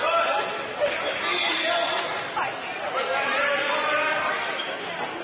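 Overlapping voices of onlookers in a gymnasium, talking and calling out at once during a wrestling bout.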